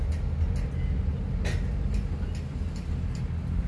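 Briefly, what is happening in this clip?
Heavy earthmoving machinery running steadily with a low engine rumble, and scattered sharp metallic clicks and clanks over it.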